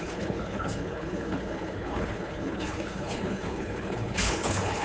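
Metro-North M7 electric railcar running, heard from inside its restroom: a steady low rumble of the moving car with scattered clicks and rattles. Near the end a brief, loud hiss cuts in for about half a second.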